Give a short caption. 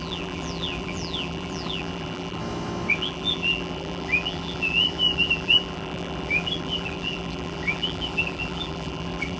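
A person whistling short warbling phrases to a northern cardinal.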